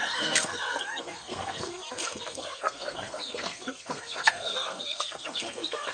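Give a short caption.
A flock of free-range chickens clucking and calling over one another as they gather to be fed.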